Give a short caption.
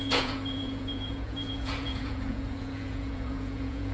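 Scania K230UB bus's diesel engine idling steadily, heard from inside.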